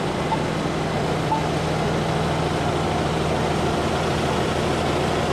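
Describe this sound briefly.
Trolley-style city bus idling close by, its engine a steady low hum.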